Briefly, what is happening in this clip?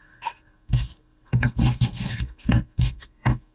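Hands handling a thin wooden plank and wooden coasters on a tabletop: a string of short knocks and rubs as the pieces are shifted and set down.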